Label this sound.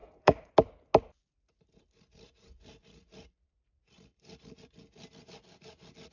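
hatchet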